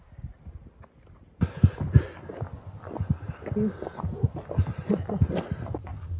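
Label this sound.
footsteps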